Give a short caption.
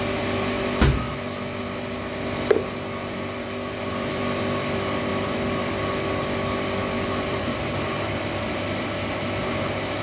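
Steady electrical hum of a running appliance, holding several even tones. A handful of short knocks break in.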